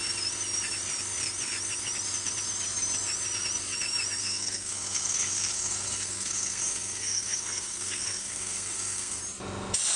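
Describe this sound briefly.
High-speed dental drill whining as its bur cuts away decay from a tooth, the whine wavering in pitch as it bears on the tooth.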